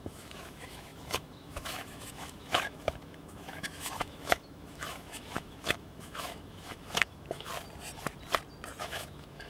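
Bannock dough being kneaded by hand in a metal camping pot: irregular sticky clicks and smacks of the dough against fingers and pot, about one or two a second.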